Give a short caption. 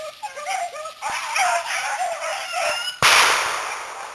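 A pack of beagles baying on a rabbit's trail, their overlapping, wavering voices running on and off.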